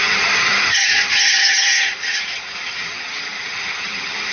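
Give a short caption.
Steady running drone of the plant's water pumps and chillers. Over it come scrapes and knocks of a metal conduit working a mesh strainer basket out of a pump's strainer housing.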